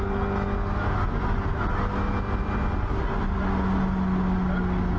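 Classic Mini rally car's A-series four-cylinder engine running hard at steady high revs under load, heard from inside the cabin.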